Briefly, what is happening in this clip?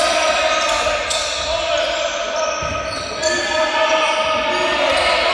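Basketball dribbling and bouncing on a hardwood sports-hall floor amid players' shouts.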